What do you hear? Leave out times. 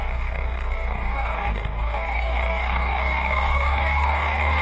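Go-kart engine running steadily at speed with wind rush, its low note shifting a few times but never clearly revving up or down.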